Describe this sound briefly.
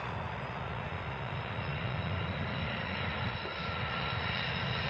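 Boeing E-6B Mercury's four CFM56 turbofan engines on final approach.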